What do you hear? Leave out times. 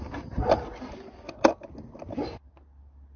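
Hard plastic clicks and knocks as a BMW F30 glove box damper is handled and pushed into its mount.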